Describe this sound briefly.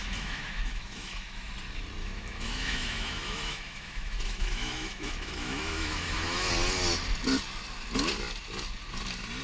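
Motocross dirt bike engine revving up and falling off again and again as it is ridden over the track, with heavy wind rumble on a helmet-mounted microphone.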